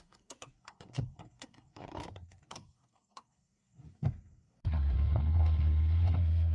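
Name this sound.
construction work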